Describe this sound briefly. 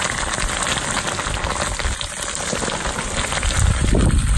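Hot lime wash boiling as quicklime slakes in hot water: a steady fizzing and crackling bubbling, the sign that the mix has reached boiling temperature.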